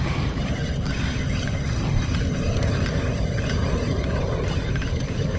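Steady low rumble of wind and water around a small fishing boat on open water.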